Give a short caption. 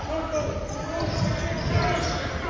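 A basketball game in a school gym: a ball being dribbled on the hardwood floor, with frequent short sneaker squeaks and constant spectator chatter.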